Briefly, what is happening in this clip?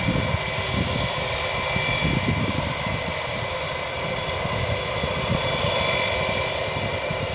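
Bangkok Airways jet airliner's engines running with a steady whine at the runway, heard across the airfield, with irregular low rumbles underneath.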